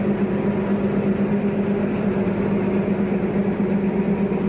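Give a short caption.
Alsthom diesel-electric locomotive's engine running under load as the train pulls out of the station.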